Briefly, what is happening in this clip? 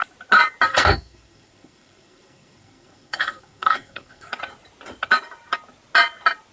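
Scattered light clinks and knocks from a metal saw blade and angle grinder being handled.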